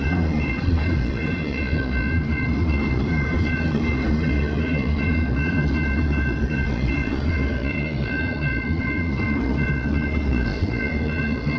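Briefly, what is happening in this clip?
Freight train of autorack cars rolling past at close range: a steady rumble and clatter of steel wheels on rail, with a thin, steady high-pitched whine above it.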